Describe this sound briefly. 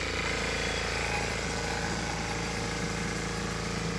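Valpadana walk-behind tiller with an 8 hp, 359 cc Lombardini engine running steadily as it tills the garden soil.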